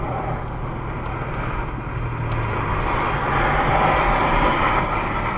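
Car driving, heard from inside the cabin: a steady low engine hum under road noise that grows louder about three and a half seconds in. A few faint high clicks come between about one and three seconds in.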